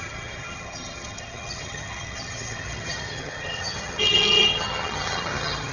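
A vehicle horn toots once, briefly, about four seconds in, over the steady low rumble of a running engine in nearby road traffic.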